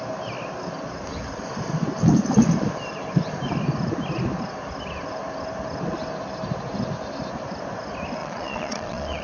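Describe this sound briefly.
Insects calling in a steady, finely pulsing drone over a low rumble.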